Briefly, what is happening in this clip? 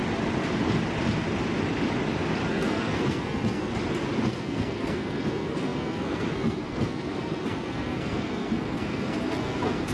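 Economy-class passenger coaches rolling past on the adjacent track as a train departs.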